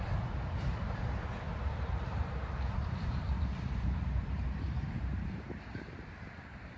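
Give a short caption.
Wind buffeting the microphone outdoors.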